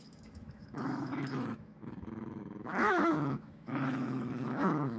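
Small dog growling in play while wrestling with a hand: a string of drawn-out growls with short breaks, the loudest about three seconds in, wavering in pitch.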